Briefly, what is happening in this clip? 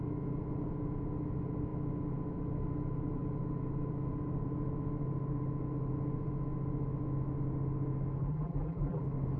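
Running sound of the JR East KiHa 110 diesel railcar: its engine drones steadily under power.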